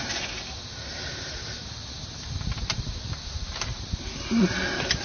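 A steady background hiss with three faint, sharp metallic clicks in the second half, as drive shaft bolts are handled and threaded by hand into the front differential's pinion flange.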